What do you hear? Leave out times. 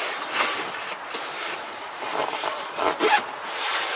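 Fabric rustling and rubbing as things are handled, uneven and continuous.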